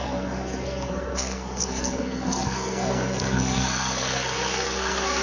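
A motor running steadily nearby, a low, even hum that holds the same pitch throughout, with a few faint ticks over it.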